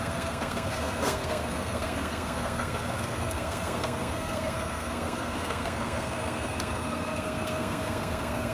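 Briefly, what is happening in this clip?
Albach Diamant 2000 self-propelled wood chipper running at work, its loader crane feeding branches and brushwood into the chipper. A loud, steady drone with a steady high whine over a low rumble.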